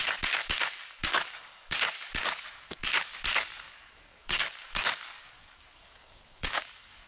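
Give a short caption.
Rapid gunfire, about twenty shots.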